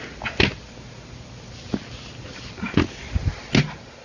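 Handling noise: a few scattered taps and knocks as plush toys and paper sheets are moved about on a wooden surface, the sharpest one near the end.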